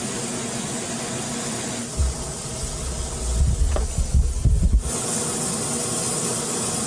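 Disinfectant fogging machine spraying with a steady hiss. About two seconds in, a low rumble with a few knocks joins it for about three seconds, and after that the hiss turns brighter.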